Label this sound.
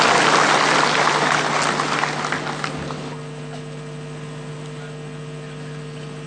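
applause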